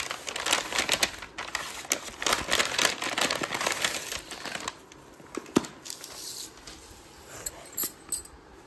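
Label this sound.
paper bag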